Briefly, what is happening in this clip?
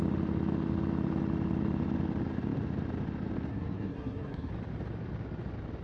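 Yamaha Road Star V-twin cruiser riding along through loud aftermarket pipes.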